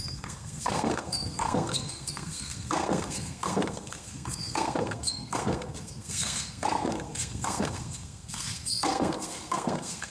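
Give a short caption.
Tennis ball struck back and forth with rackets and bouncing on a concrete court: a steady, unbroken rhythm of sharp hits and bounces in a short rally.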